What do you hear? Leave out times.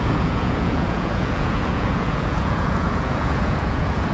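Roadside traffic.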